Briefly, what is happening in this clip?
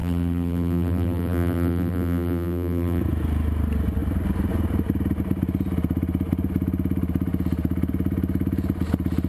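Sport quad (ATV) engine running under throttle on a rough dirt trail, its note rising and falling as the throttle is worked.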